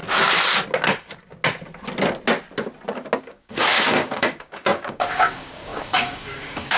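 Clattering knocks of boards and a metal saw track being handled on a wooden workbench, with two short scraping slides, one near the start and one about three and a half seconds in.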